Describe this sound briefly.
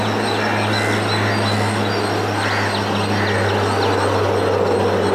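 Distant WAP7 electric locomotive and its train approaching.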